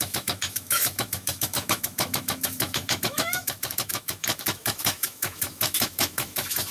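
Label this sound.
mortar and pestle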